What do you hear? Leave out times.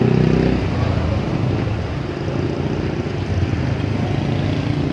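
Road vehicle engines passing by.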